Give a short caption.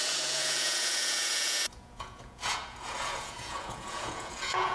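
Belt grinder grinding clearance into a thin steel sheet-metal part.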